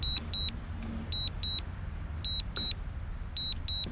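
Return-to-home alert from a DJI Mini 2's remote controller: short, high double beeps repeating about once a second, signalling that the drone is flying itself back to its home point.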